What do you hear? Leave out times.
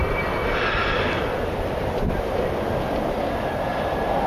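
Jet airplane passing overhead.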